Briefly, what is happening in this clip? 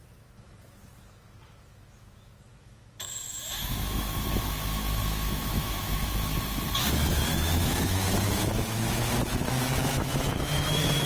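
FY690 hexacopter's six Sunnysky V3508 580Kv brushless motors and propellers, recorded from the camera on its frame.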